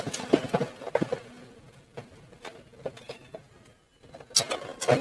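A person eating spicy octopus: chewing with short, sharp clicks. There is a quiet stretch in the middle, and the clicks and chewing return near the end.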